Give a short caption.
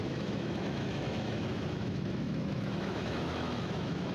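Motorcycle running steadily while being ridden, heard as a loud, unbroken rush of engine and road noise.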